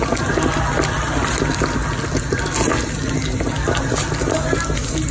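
Thick tomato sauce simmering in a pot, with faint, scattered little pops and bubbles and one louder click about three seconds in.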